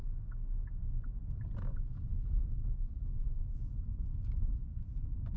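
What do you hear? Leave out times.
Hyundai Creta's 1.5-litre four-cylinder petrol engine and road noise making a steady low rumble while driving, with frequent small clicks and knocks from the road surface.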